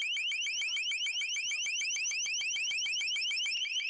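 Long Range Acoustic Device (LRAD) loudspeaker sounding its high-pitched deterrent tone: a loud, unbroken run of short rising chirps, about ten a second.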